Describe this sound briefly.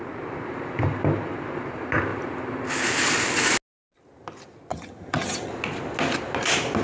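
Metal spoon clicking and scraping against a bowl as flour is mixed into a batter.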